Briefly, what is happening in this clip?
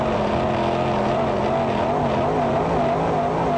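Dirt-track race car's engine heard from inside the cockpit, running hard at steady high revs.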